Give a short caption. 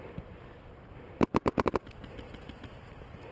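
Paintball markers firing.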